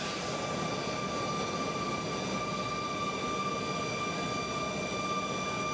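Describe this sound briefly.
Steady whine of machinery during a Boeing 777-300 landing gear swing test: several high steady tones over a rushing noise.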